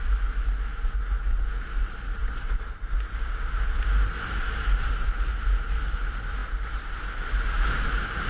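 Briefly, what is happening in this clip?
Wind buffeting the microphone of a head-mounted action camera during a downhill ski run, a loud steady low rumble, with skis scraping over packed snow and a few sharp clicks.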